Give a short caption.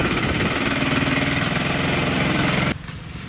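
Bajaj Maxima autorickshaw's single-cylinder engine running as the loaded three-wheeler drives slowly along a dirt track, a steady rapid pulsing.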